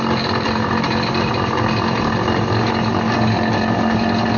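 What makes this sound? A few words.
treadmill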